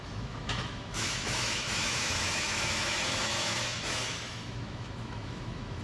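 An A/C refrigerant recovery machine runs with a steady low hum. A loud, even hiss starts about a second in and cuts out after about three seconds.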